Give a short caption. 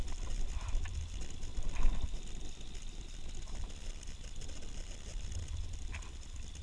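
Spinning fishing reel being cranked and the rod handled.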